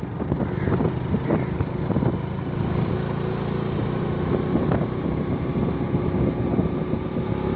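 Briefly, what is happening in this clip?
Motorcycle engine running steadily while riding over a rough dirt track, with many short knocks and buffets from the bumpy ride and air on the microphone.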